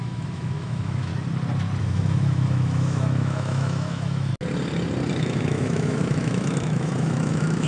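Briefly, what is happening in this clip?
A small engine running steadily, mixed with the chatter of a crowd of onlookers.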